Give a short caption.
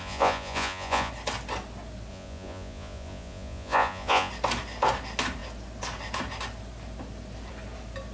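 Kitchen knife tapping on a wooden cutting board in quick runs as garlic cloves are sliced, amid scattered clicks and knocks of handling.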